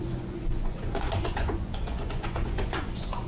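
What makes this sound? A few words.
keyboard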